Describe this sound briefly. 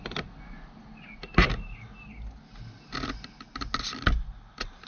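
Irregular crunches and knocks of footsteps on leaf litter and debris and of the camera being handled.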